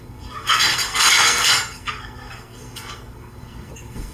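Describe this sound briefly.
Dishes and pots clattering.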